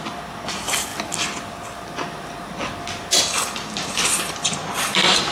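Close-miked eating sounds: spicy instant noodles being slurped and chewed, in short wet smacks, the loudest about four and a half seconds in.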